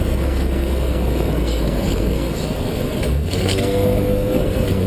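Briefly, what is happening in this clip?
Inside the cabin of a Jaguar saloon driven hard on a race track: loud engine and road noise at speed.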